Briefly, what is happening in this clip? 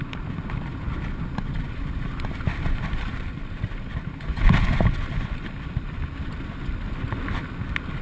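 2012 Specialized SX Trail mountain bike ridden over a dry dirt trail, heard from a helmet camera.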